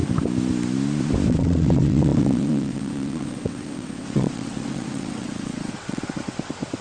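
Stomach growling: a long gurgling rumble with a wavering pitched tone, loudest about one and a half seconds in, that breaks near the end into a quick run of small bubbling pops. The uploader puts these stomach sounds down to a stomach ulcer.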